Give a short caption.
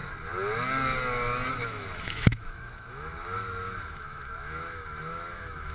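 Snowmobile engine running under changing throttle while riding over snow.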